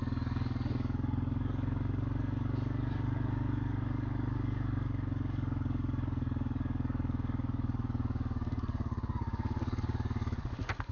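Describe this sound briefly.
An engine running steadily.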